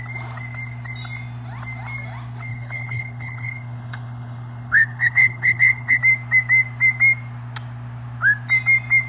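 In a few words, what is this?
parrot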